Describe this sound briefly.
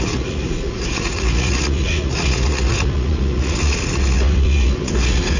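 Stick (arc) welding on a steel roof frame: the electrode arc crackling and hissing, briefly breaking off a couple of times, over a low rumble.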